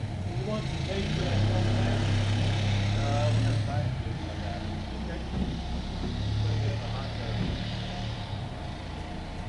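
A motor vehicle's engine running nearby, louder from about one and a half to three and a half seconds in and then easing off, with faint voices in the background.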